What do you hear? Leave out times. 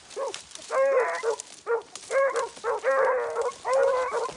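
Field-trial beagles baying on a scent line in short repeated calls.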